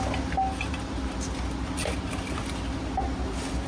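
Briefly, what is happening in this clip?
Wooden pestle pounding papaya salad in a clay mortar.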